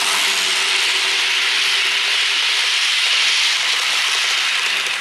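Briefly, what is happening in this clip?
HO scale model trains running along the layout track: a continuous rattling clatter of wheels on the rails, with the whir of locomotive motors and gears. It grows louder several times as trains pass close.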